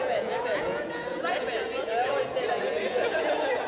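Several women's voices chattering at once, talking over one another.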